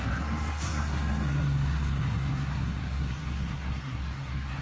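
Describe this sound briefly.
Highway traffic with heavy trucks.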